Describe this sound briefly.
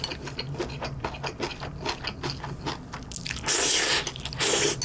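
Close-miked slurping and chewing of Shin Ramyun instant noodles, with several loud slurps.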